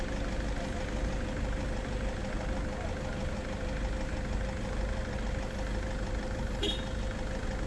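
Vehicle engine idling steadily: a low rumble with a constant hum, and one brief sharp sound near the end.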